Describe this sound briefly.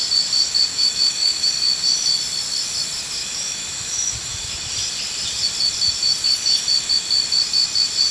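Insects singing.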